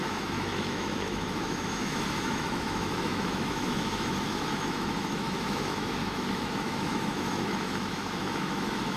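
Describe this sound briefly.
Airbus AS350B3 Ecureuil helicopter running on the ground, its Turbomeca Arriel 2B turboshaft and turning main rotor making a steady, loud noise with a high steady whine.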